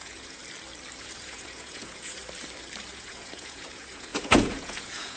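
A bath tap running, a steady rush of water in the background. One sharp, loud thump near the end.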